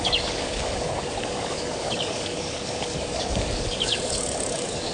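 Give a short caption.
Outdoor waterhole ambience: a steady hiss under a faint constant hum, with a few short bird chirps and the water-splashing of African elephants bathing in the dam.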